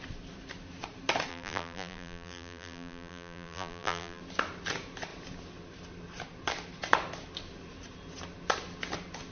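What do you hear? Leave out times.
A deck of tarot cards being shuffled by hand.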